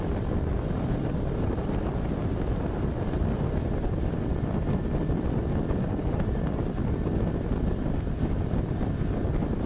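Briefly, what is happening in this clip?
Ski boat's motor running steadily under way, with a heavy rush of wind and water.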